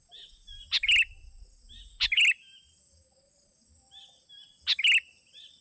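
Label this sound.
bulbul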